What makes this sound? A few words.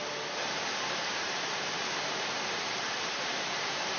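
steam locomotive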